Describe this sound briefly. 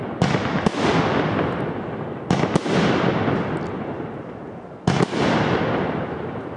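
A professional fireworks display.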